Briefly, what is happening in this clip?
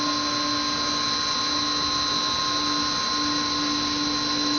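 Milltronics VMD30-F CNC vertical machining center running under power: a steady machine whine of several held tones over a hiss.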